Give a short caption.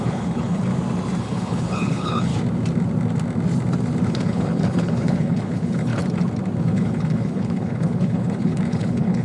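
A car driving down a paved mountain road, heard from inside the cabin: a steady low rumble of engine and tyre noise.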